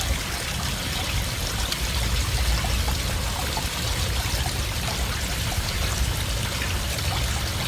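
Small garden-pond waterfall trickling steadily over stacked stones into the pond.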